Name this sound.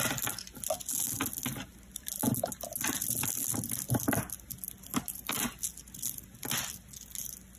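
jewelry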